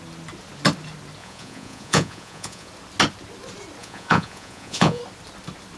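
A heavy knife chopping chicken pieces on a block, six sharp chops spaced about a second apart.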